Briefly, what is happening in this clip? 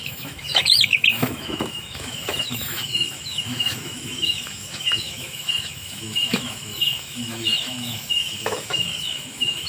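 Chickens giving short downward chirps and pecking at the ground, over a steady chirring of night insects.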